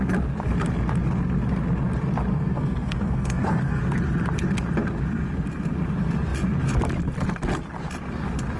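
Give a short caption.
Mountain bike rolling fast over a rough dirt trail: a steady rumble from the tyres with frequent rattling clicks from the bike and camera mount.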